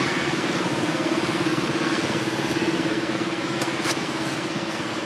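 A steady motor drone: a constant low hum with a hiss over it. Two brief high ticks come about four seconds in.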